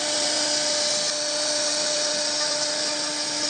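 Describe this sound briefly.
CNC router spindle whining steadily while its carving bit cuts relief patterns into a wooden door panel, with the noise of the bit cutting through the wood.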